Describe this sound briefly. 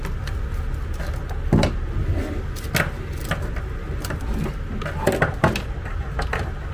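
Scattered clicks and rattles of cables and plastic plugs being handled and pushed into connectors on a plastic housing, over a steady low hum.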